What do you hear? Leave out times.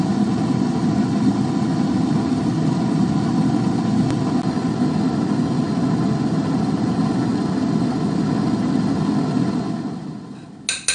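Air fryer's fan running steadily.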